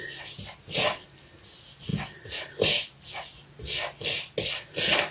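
Fingertips rubbing fat into a crumbly flour, ground almond and sugar mixture in a bowl: faint, irregular short rustles and scrapes as the crumbs are worked and brushed against the bowl.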